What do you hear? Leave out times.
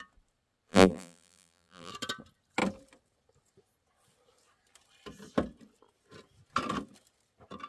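Hollow concrete blocks clunking and scraping as they are set into a wheelbarrow and stacked on the ground. The knocks are irregular.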